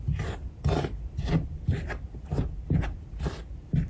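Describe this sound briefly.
Silicone spatula stirring a dry flour mixture in a glass mixing bowl.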